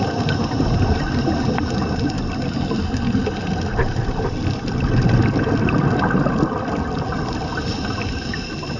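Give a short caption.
Scuba diver's regulator breathing heard underwater.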